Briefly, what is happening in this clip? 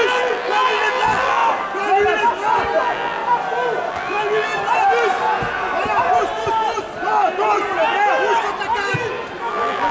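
Spectators shouting and calling out, many voices overlapping without a break, with a few dull thuds.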